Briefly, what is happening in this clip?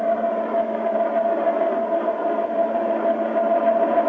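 The sound decoder of an LGB model Rhaetian Railway electric railcar plays its running sound through the model's small loudspeaker.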